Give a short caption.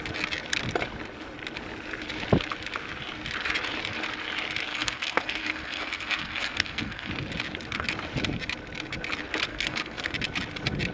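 Mountain bike riding over a dirt and gravel trail: steady tyre noise on the ground, with frequent small clicks and rattles from the bike as it bumps along.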